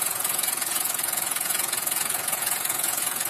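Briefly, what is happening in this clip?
Two tractor diesel engines, the Sonalika 750's four-cylinder and the Farmtrac Champion's three-cylinder, labouring under heavy load as they pull against each other. They run steadily with a dense, rapid firing beat.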